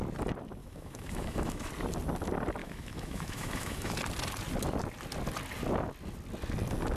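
Wind buffeting a GoPro action camera's microphone while a mountain bike rolls fast down a gravel trail, with a dense low rumble and rapid crunches and rattles from the tyres and bike over loose stones.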